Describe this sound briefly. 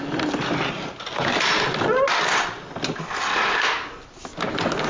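Handling noise of plastic equipment being moved: rattling and scraping with many sharp clicks, swelling and falling unevenly.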